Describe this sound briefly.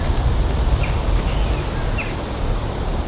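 Small birds chirping in woodland.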